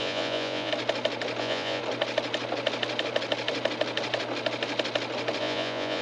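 A small machine running with a rapid, even clicking, several clicks a second, over a steady low hum.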